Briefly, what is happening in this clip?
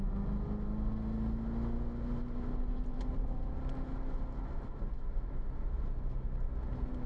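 2015 Corvette Z06's supercharged 6.2-litre V8 heard from inside the cabin at track speed, its note climbing under throttle several times with easier stretches between, over heavy wind and tyre rumble.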